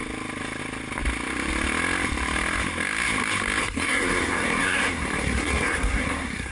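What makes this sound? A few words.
ATV engine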